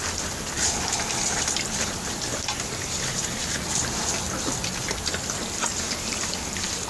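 A litter of Norwegian elkhound puppies eating together from a metal bowl: faint, irregular smacking and lapping with scattered small clicks.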